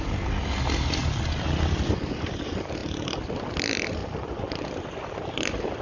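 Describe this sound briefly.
Enduro motorcycle engine revving in repeated surges as the bike is ridden over grass, with wind buffeting the microphone.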